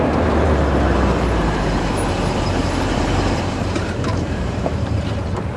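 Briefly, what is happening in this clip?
Engine of an old open-bed army lorry running steadily as it drives, with a constant hiss of engine and road noise.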